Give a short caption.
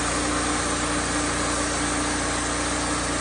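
Wood-Mizer LT35HD portable band sawmill running, its gasoline engine steady while the band blade saws through a small pine log.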